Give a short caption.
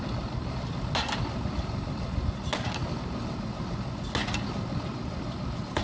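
Tractor-mounted post driver hammering a fence post.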